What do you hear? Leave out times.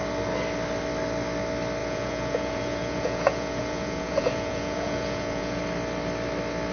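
Steady electrical mains hum, with a few light clicks and taps.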